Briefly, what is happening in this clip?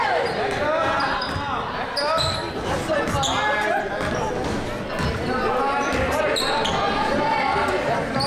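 Basketball game in play on a hardwood gym court: the ball being dribbled and bouncing, with many short squeaks from sneakers on the floor. Voices from players, bench and crowd are heard throughout.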